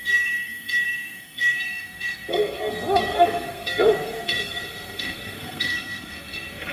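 Level crossing warning bell ringing faintly, about two strokes a second, as the crossing's red lights flash for an approaching train. About two and a half seconds in, a short wavering call, lower in pitch, sounds twice over the ringing.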